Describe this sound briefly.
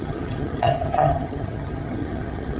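Small clicks and scrapes of a chef's knife and fingers working garlic cloves on a wooden cutting board, over a steady low hum. There are a few louder knocks and scrapes.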